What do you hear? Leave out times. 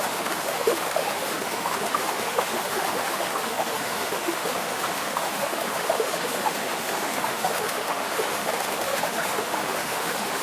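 Steady running water with a fine trickling texture, unchanging throughout.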